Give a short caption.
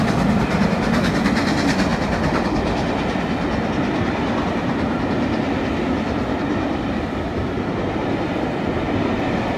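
Steam locomotive with a passenger train approaching and running through at speed under power.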